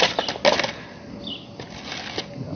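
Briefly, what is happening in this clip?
Skateboard on an asphalt street.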